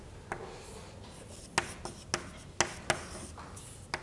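Chalk on a blackboard as an equation is written: about five sharp taps of the chalk, with faint scratching strokes between them.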